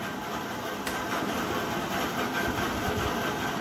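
Steady low background rumble and room noise, with one faint click about a second in.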